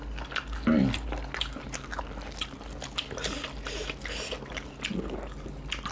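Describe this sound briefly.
Close-miked eating of beef curry and rice by hand: chewing on meat, with frequent wet mouth clicks and smacks.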